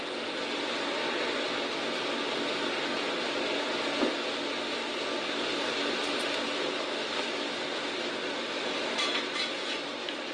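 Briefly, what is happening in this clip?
Steady sizzle of food frying in a pan on the stove.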